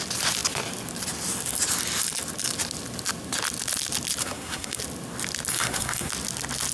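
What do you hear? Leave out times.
Scissors snipping through bubble wrap, with the plastic film crinkling as it is handled; faint, irregular snips and crackles, a couple of them a little louder.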